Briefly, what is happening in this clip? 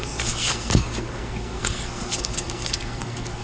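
Trading cards being flipped through by hand: faint sliding and rustling of card stock with a couple of sharp taps, over a low steady hum.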